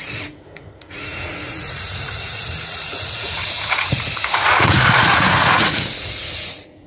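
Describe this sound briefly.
Small electric motors and plastic gears of a motorized Lego Technic model whirring.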